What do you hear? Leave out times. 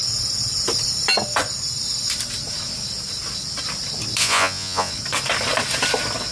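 A steady high drone of insects.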